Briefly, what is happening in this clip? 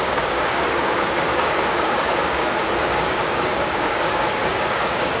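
Single-cylinder octane-rating test engine running steadily, with a rapid, even ticking over its mechanical noise.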